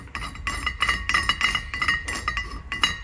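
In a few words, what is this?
tool clamp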